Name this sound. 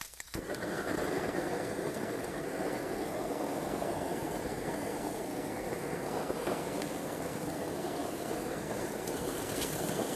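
butane torch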